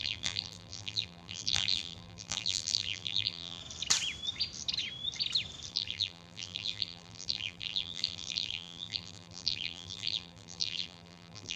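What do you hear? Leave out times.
Prinia (prenjak) calling loudly and without pause: short, sharp chirping notes repeated in a quick, steady rhythm.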